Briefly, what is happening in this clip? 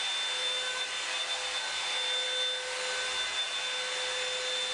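Revlon One-Step hot-air brush blow-drying hair: its motor and fan run steadily, a rush of air with a constant high whine.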